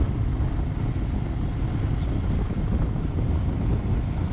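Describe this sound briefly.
Bajaj Avenger 220 motorcycle on the move: steady wind rushing over the microphone, with the engine and road noise running beneath it.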